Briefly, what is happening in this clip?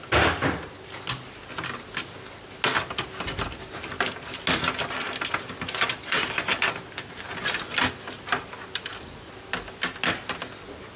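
Irregular clicks, taps and rattles of a laptop's plastic casing and small parts being handled with a screwdriver while the speakers are worked free from the base.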